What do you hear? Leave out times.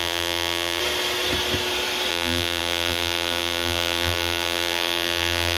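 Electric hand mixer running steadily, its beaters whisking batter in a glass bowl.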